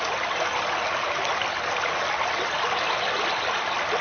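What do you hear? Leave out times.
A small brook running steadily over a shallow, rocky stretch: an even, unbroken rush of water.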